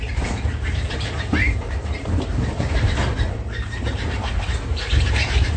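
Harzer Roller canaries in their cages fluttering and hopping about, with rustling wingbeats and a few short rising chirps, over a low steady hum.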